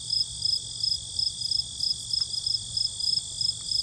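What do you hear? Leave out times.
Crickets and other meadow insects singing in a steady late-summer chorus.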